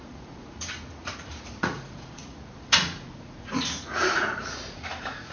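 Small mystery pin boxes being handled on a wooden tabletop: a few light clicks and taps, a sharper knock about two and a half seconds in, then a short rustle and scrape as a box is picked up.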